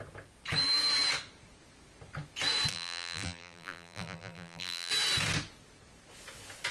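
Cordless drill-driver turning shutter hinge screws in three short runs of under a second each, each with a steady high motor whine. The screws are being worked so a shim can fit under the hinge plate.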